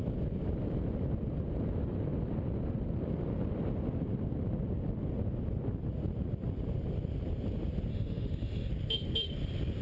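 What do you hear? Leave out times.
Steady low rumble of a motorbike riding through city traffic. Short horn beeps sound a few times.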